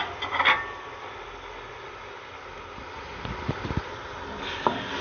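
Onion masala and tomato pieces sizzling as they fry in a pressure cooker while a wooden spoon stirs, with a few light knocks of the spoon against the pot. The sizzle turns brighter and hissier near the end.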